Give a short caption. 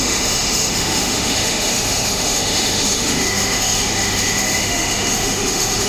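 Computer-controlled frame quilting machine stitching: a fast, even mechanical clatter from the needle head over a steady machine hum.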